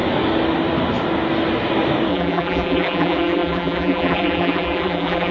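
Steady, even rushing noise with a faint low hum that comes and goes.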